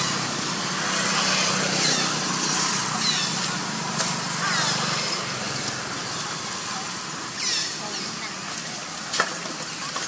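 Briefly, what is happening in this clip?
A small motorbike engine running steadily at idle, with people talking in the background and brief high chirps scattered through.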